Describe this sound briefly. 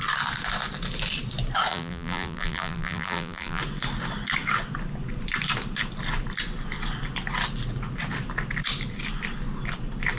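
Close-up chewing and biting of fried chicken, with crunches and wet mouth clicks at irregular moments, over a steady low hum.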